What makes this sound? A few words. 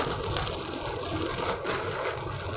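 plastic packaging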